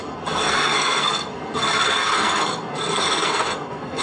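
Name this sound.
wood lathe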